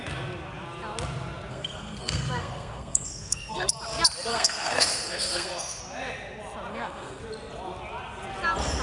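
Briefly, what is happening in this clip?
Indoor basketball game: a basketball bouncing on the hardwood court, sneakers squeaking and players' voices calling out, echoing in a large hall.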